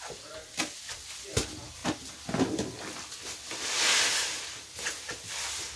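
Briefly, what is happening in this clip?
Wet sponges squeezed and squished by hand in a tub of thick soap suds.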